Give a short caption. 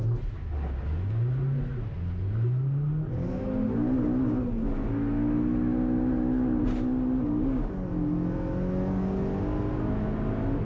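Honda Civic's B20 VTEC inline-four, heard from inside the cabin, revving up and down over and over as the car is driven hard, the pitch climbing under acceleration and dropping sharply at gear changes and lifts off the throttle.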